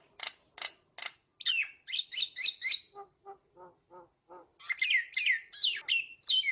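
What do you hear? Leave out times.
Common myna (jalak nias) singing: a varied run of rapid chattering clicks, harsh squawks and whistled notes, in bursts with short pauses between.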